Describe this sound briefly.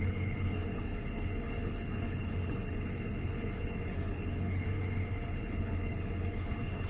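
Combine harvester running while unloading canola seed through its auger, heard from inside the cab: a steady low engine rumble with a high whine from the machinery that dips slightly in pitch a few times.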